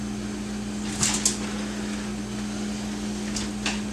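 A steady low hum under a few soft taps as pieces of green pepper are dropped onto the stuffed loaf, two light taps about a second in and two more near the end.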